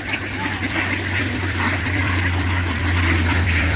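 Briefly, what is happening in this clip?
A large flock of mallards quacking and chattering, many calls overlapping without a break.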